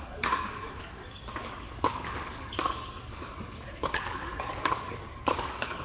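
Pickleball paddles hitting a hard plastic pickleball in a fast rally: a string of sharp pops, about eight of them, less than a second apart, each ringing briefly in a large indoor hall.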